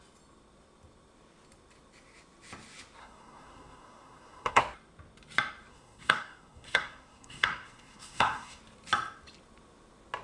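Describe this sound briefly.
Kitchen knife slicing an onion on a wooden cutting board.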